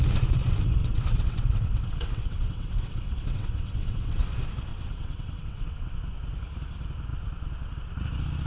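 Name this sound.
motorcycle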